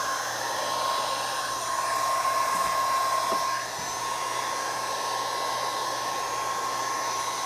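Heat gun on a low setting blowing steadily: a rush of air with a steady whining tone, a little quieter from about three and a half seconds in. It is warming a rubber kayak deck pad to activate its adhesive backing.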